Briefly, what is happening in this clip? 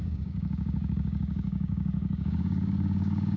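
Polaris Sportsman 850 ATV's twin-cylinder engine running hard under load during clutch testing, heard in several abruptly cut stretches.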